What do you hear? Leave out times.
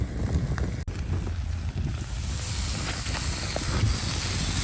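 Wood campfire crackling under a grill grate with small scattered pops.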